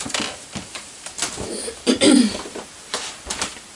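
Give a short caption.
Irregular rustling and handling noises with a few sharp clicks.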